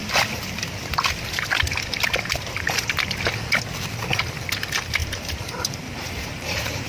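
Wet mud being pressed and patted down by hand and foot: faint, short, irregular squelches and clicks, thickest about a half to one and a half seconds in.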